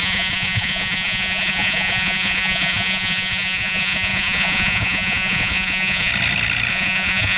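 Minneapolis-Moline 5-Star tractor engine running steadily under load as it pulls a weight-transfer sled down a dirt pulling track.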